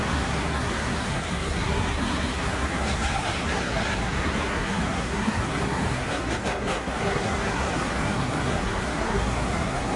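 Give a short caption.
Steady, loud road traffic noise with vehicle horns tooting.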